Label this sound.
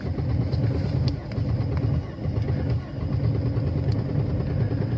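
car engine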